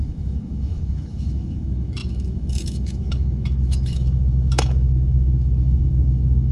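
Loose rock fragments clinking and scraping as they are picked through by hand: a run of light clinks about halfway through, then one sharper click a little later. A low rumble runs underneath and grows louder near the end.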